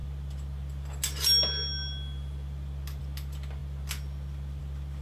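A sharp metal-on-metal clink about half a second in, ringing briefly with a few clear tones, as metal parts of a pulley-and-shaft assembly knock together. A few faint ticks follow as the parts are handled.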